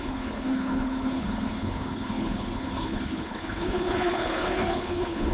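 Parrot Anafi quadcopter's propellers humming as it hovers and manoeuvres low to the ground. The hum's pitch shifts up and down several times as the motors change speed.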